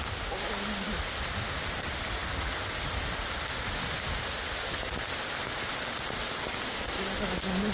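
Heavy rain falling steadily, with scattered sharp pattering of drops striking close by.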